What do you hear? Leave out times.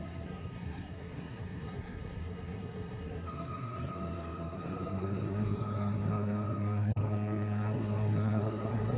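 Engine running with a steady low drone that grows gradually louder.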